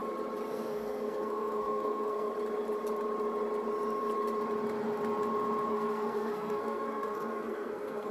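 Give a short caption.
Lionel O-gauge model train rolling past on three-rail track: a steady whirring hum of metal wheels on the rails, with a few steady tones running through it.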